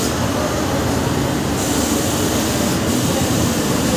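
Car-wash high-pressure washer running: a steady rushing hiss of water spray over the drone of its pump motor.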